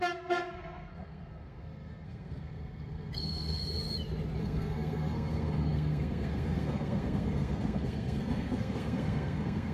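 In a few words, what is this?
electric train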